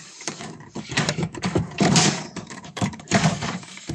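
Empty wooden beehive box and frames being handled and lifted out, giving a run of irregular wooden knocks and scraping, loudest about halfway through.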